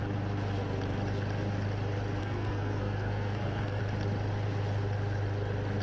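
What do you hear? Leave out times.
Single-cylinder Honda engine of a Toro Super Recycler walk-behind mower running steadily under load while its blade cuts moderately wet, tall grass.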